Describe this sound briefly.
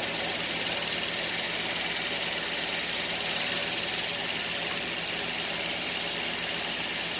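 Sawmill engine running steadily.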